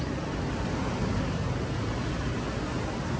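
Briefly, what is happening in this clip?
Steady low outdoor rumble, with a few short high chirps scattered through it.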